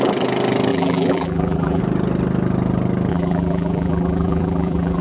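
Small wooden fishing boat's motor running at a steady speed, with a fast even pulse. Wind noise on the microphone for the first second and a half.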